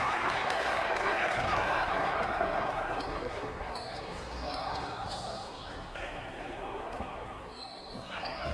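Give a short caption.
Gym crowd noise at a basketball game.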